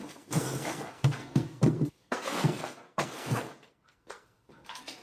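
Cardboard shipping box and crumpled packing paper rustling and scraping as long metal roof-rack rails are pulled out of it, in several short bursts that die down about four seconds in.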